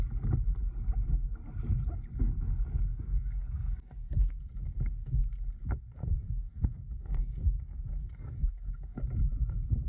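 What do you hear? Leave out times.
River water rippling and lapping against a stand-up paddleboard drifting into the stony shallows, over a steady, loud low rumble on the microphone.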